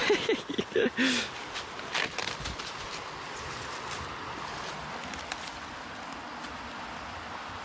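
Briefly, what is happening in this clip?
Hands digging through dry leaf litter and soil: scattered rustling and scraping over a steady low hiss.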